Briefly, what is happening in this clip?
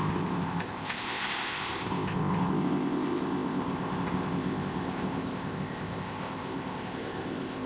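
JCB 3DX backhoe loader's diesel engine running steadily while it works its front loader bucket.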